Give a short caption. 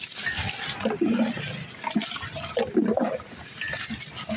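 Liquid sloshing and splashing in a plastic drinks cooler as a drink is poured and stirred, with irregular knocks.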